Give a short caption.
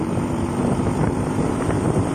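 Yamaha motorcycle engine running at a steady cruise.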